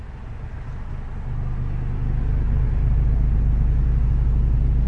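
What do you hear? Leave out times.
A 12-inch subwoofer in a homemade 8th-order bandpass enclosure plays a very low sine-wave test tone, swept between about 21 and 27 Hz, heard inside the car as a deep rumble.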